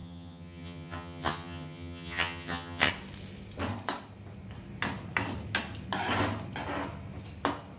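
A spoon scraping and clinking against a small kadai in irregular strokes, starting about a second in, as cashews, raisins and melon seeds are stirred while they fry in ghee.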